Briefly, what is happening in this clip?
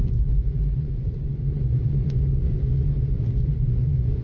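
Steady low rumble of a car driving along at road speed, heard from inside the cabin: engine and road noise.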